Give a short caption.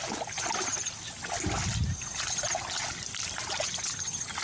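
Splashing and sloshing of feet wading through shallow muddy water.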